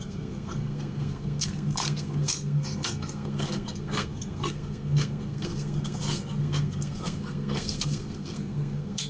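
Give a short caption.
Close-miked eating by hand: wet chewing and lip smacks of rice and spinach curry, a steady stream of short clicks.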